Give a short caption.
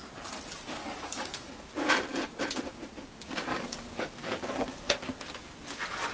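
Stiff sheet material being handled and rolled into a cylinder for a casting flask: irregular crinkling, rustling and scraping, with a few sharper knocks against the wooden base.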